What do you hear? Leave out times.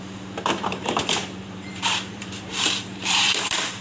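Hard plastic dish racks being handled and moved.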